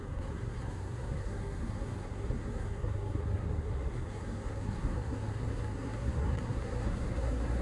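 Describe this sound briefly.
Honda Transalp's V-twin engine running under way, heard from the rider's seat over wind rush.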